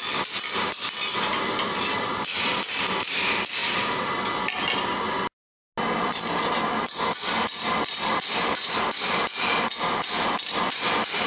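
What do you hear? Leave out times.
Hand hammer striking a steel sheet held over an anvil horn, a continuous run of ringing metallic blows as the curved plate of a gauntlet is shaped.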